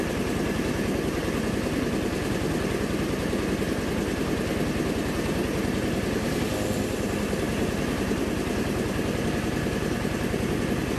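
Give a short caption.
Engine-driven rice milling machine (selep padi) running steadily while milling paddy: a loud, constant machine noise that holds the same throughout.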